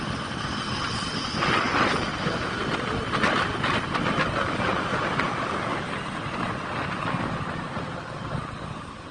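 Motorcycle riding at road speed: engine running under a steady rush of wind noise, with louder bursts about one and a half and three and a half seconds in.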